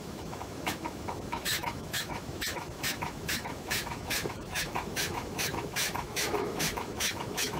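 Small finger-pump spray bottle misting water onto wet watercolour paper: a quick, even run of short, faint hisses, about three a second, starting about half a second in.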